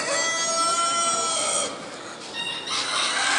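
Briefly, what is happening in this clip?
Brahma roosters crowing.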